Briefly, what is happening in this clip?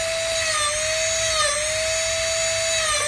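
Master Carver flex-shaft rotary carver spinning a small rounded burr at high speed.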